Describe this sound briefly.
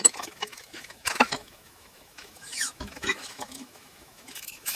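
Workshop handling sounds: irregular light clicks, taps and knocks of tools and parts being picked up and set down, with no machine running.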